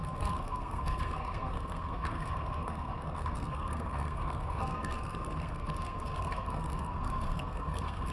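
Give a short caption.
Road bicycle rolling along asphalt, its tyre and road noise mixed with wind rushing over a bike-mounted action camera's microphone.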